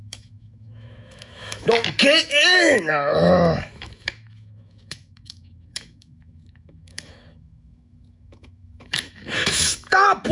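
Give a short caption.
Scattered small clicks and rustles of hands working stickers and plastic toy track pieces.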